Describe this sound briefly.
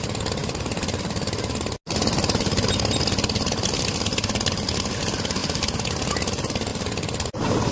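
Engine-driven concrete mixer running steadily with a dense mechanical rattle.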